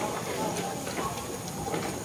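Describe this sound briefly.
Distant people's voices, with scattered light clicks and a few short, high chirps.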